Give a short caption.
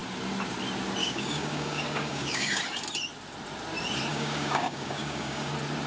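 Caterpillar 320C tracked excavator at work: its diesel engine runs under changing hydraulic load, its note stepping up and down, with squealing and clanking from the steel tracks and scattered cracks as brush and branches break.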